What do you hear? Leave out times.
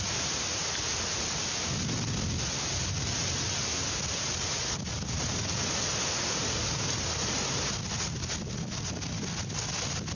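Wind buffeting the microphone: a steady rushing noise with a gusty low rumble.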